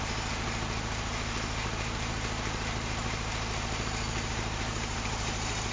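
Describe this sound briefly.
Engine of a portable band sawmill running steadily.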